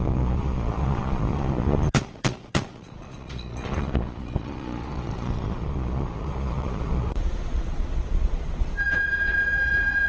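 Wind buffeting the microphone over a warship's deck at sea, with a few sharp clicks about two seconds in. From about nine seconds in a steady, high-pitched horn-like tone sounds without a break.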